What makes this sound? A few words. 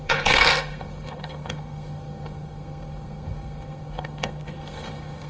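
Allen key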